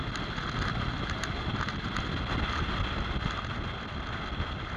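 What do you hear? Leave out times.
Motorcycle riding at steady road speed: wind rushing over the camera microphone with the engine and tyre noise underneath.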